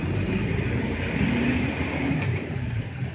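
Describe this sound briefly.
Route bus's engine heard from inside the cabin as the bus drives and accelerates.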